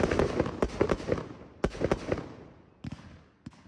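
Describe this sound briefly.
Fireworks display: a rapid, near-continuous barrage of small aerial shells launching and bursting, dense cracks and bangs.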